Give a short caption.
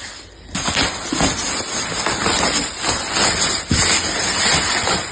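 Clear plastic packing sheet rustling and crinkling as it is handled and pulled off.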